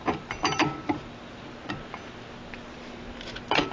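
Metal clinks of a four-way cross lug wrench being fitted onto a trailer wheel's lug nuts: a few sharp clinks in the first second and another cluster near the end.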